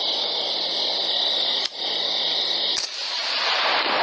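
Steady static hiss of a thermal rifle scope's recording, broken by two short sharp clicks a little over a second apart, about one and a half and two and a half seconds in; after the second the hiss changes.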